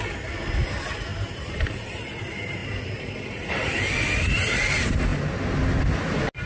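Electric motor and gear drive of a Traxxas TRX-6 radio-controlled six-wheel rock crawler running, with a whine that rises about three and a half seconds in over scattered low thumps. The sound cuts out for an instant near the end.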